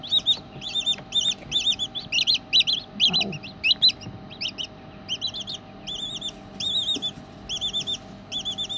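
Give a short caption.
Silkie chick peeping from inside its pipped egg as it works to hatch.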